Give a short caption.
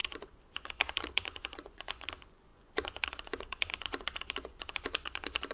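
Typing on a Skyloong GK87 mechanical keyboard fitted with lubed Gateron Yellow linear switches.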